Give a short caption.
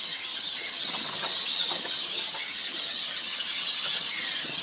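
Caged finches chirping and twittering, short high calls overlapping one after another throughout, with a few sharp knocks from the cage now and then.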